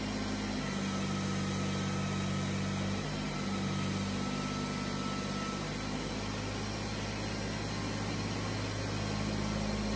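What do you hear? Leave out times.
Kubota BX23S sub-compact tractor's three-cylinder diesel running steadily, its note shifting now and then as the front loader is worked.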